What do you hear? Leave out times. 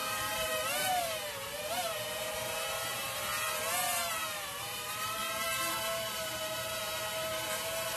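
Eachine Wizard-frame quadcopter's brushless motors and propellers whining in a low hover.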